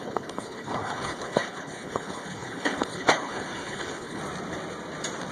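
Scattered sharp clicks and clacks of small hardware being handled on store shelves, over a steady background hiss.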